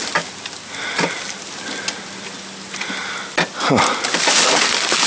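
Dry weed stalks rustling and brushing against the camera and clothing as it pushes into overgrowth, getting louder over the last two seconds. Before that it is mostly quiet, with a few light clicks and a sharp click followed by a short falling squeak about three and a half seconds in.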